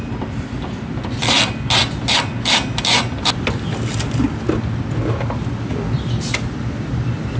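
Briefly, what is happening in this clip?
Windshield wiper arm of a Honda CRX being worked loose at its pivot.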